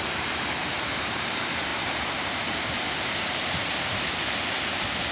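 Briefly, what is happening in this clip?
Muddy hill-torrent water rushing steadily through a concrete weir outlet and over its spillway.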